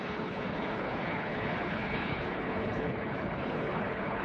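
Jet airliner engines running: a steady, loud rush of engine noise with a faint thin whine in it.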